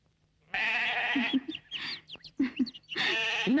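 Goat bleating twice: a wavering call about a second in and another near the end, with short chirping sounds between them.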